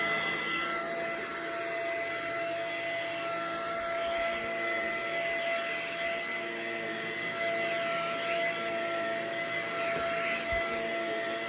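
Cordless stick vacuum running steadily on carpet: a motor whine over a rush of air, rising and falling a little as the floor head is pushed back and forth.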